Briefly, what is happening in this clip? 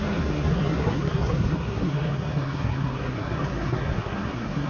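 Motor scooter riding through city traffic: its small engine running steadily under road noise and passing cars and motorbikes.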